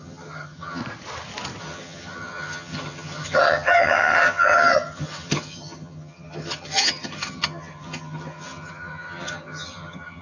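A rooster crows once, about three and a half seconds in, for about a second and a half. A few faint clicks follow.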